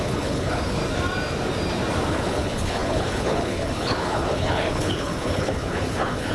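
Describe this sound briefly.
Steady rumbling ambience of a busy airport terminal, with murmured voices and wheeled suitcases rolling past.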